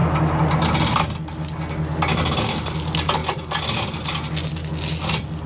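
Heavy steel tow chain clinking and rattling in irregular bursts as its links are pulled around an axle and looped around themselves, over a steady low hum.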